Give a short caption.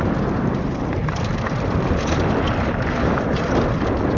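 Wind buffeting a GoPro Hero 6's microphone and tyre noise on a dirt trail as a Trek Stache hardtail mountain bike descends at speed: a loud, continuous rumble that drops away briefly several times.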